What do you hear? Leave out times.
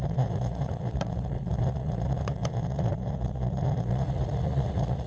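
Steady wind rumble and road noise on a bicycle-mounted action camera's microphone as a road bike rolls along the asphalt.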